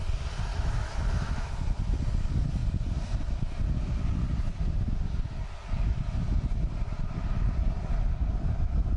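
Distant CFM56 turbofans of Boeing KC-135R Stratotankers taxiing, a steady rumble with wind buffeting the microphone. The sound dips briefly about five and a half seconds in.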